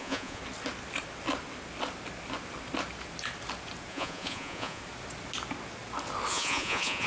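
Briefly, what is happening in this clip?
Close-up chewing and crunching of a mouthful of spicy Thai seafood papaya salad (som tam), with many small wet mouth clicks.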